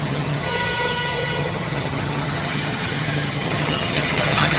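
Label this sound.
cleaver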